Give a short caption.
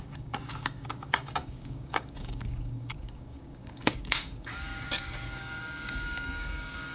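Clicks and taps of an Instax Mini Link printer and its film pack being handled.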